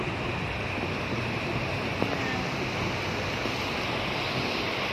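Fast, muddy river water rushing past a concrete weir and churning into white foam, a loud, steady rush.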